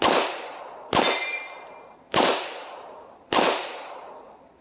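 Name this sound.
pistol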